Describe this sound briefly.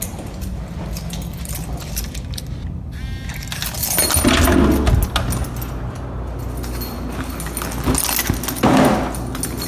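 Keys jangling and rattling as a door is unlocked and opened.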